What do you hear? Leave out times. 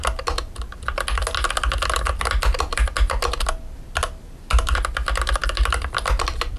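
Typing on a Keychron Q11 split mechanical keyboard fitted with Gateron G Pro red linear switches and PBT double-shot OSA keycaps: fast runs of key clacks with a few brief pauses.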